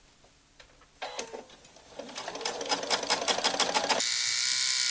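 Electric sewing machine stitching a quilt strip through backing and batting. It starts about a second in with separate stitch clicks that come faster and faster, then runs as one steady whir for about a second before stopping.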